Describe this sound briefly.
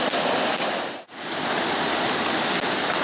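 Steady rush of a mountain river's flowing water.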